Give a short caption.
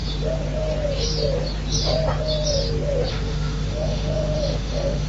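A dove cooing faintly, over and over in short low phrases, with small birds chirping higher up. A steady low hum runs underneath.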